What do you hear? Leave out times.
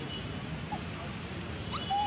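A young macaque gives a few short, high squeaks.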